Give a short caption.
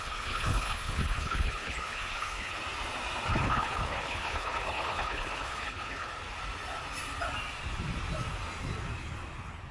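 Freight train wagons rolling past at speed, wheels clattering over rail joints with a faint squeal.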